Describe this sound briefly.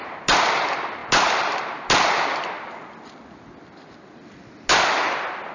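North American Arms mini revolver firing .22 Magnum (.22 WMR) rounds.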